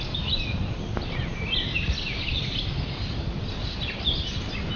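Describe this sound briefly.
Several birds chirping and singing in short phrases over a steady low rumble of background noise.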